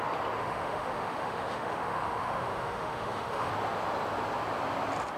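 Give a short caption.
Distant diesel train approaching: a steady low engine hum under a continuous rolling rumble. A few faint bird chirps sound over it.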